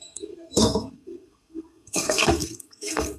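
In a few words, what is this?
stirring pan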